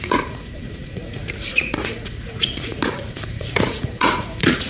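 Pickleball rally: paddles striking the hard plastic ball, a string of sharp pops roughly every half second to a second.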